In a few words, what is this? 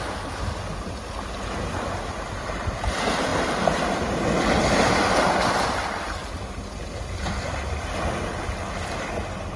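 ocean waves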